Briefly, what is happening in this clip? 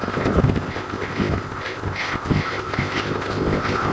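Wind buffeting the microphone of a camera on a moving bicycle, with road and traffic noise and a steady thin tone underneath.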